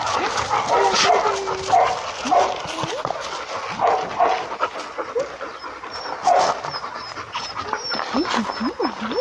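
Dogs panting and making short soft whines at close range, with scattered clicks and scuffs.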